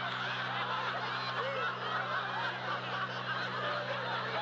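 Audience laughing, many voices together, sustained through the pause after a punchline, over a steady low hum.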